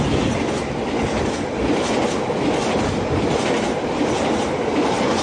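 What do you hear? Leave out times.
Diesel-hauled express passenger train passing close by at high speed: a loud rumble with a rapid clickety-clack of wheels over the rail joints.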